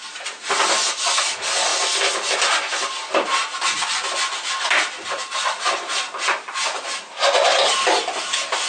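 Irregular rubbing and scraping strokes of a gloved hand scrubbing old wax-ring residue off the porcelain outlet of a toilet, with a few louder strokes about halfway through and near the end.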